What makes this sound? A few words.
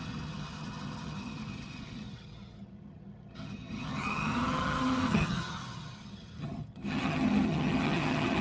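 drill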